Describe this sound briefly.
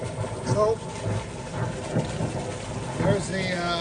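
12 kW Northern Lights diesel generator running steadily, heard close up beside its newly replaced raw water pump.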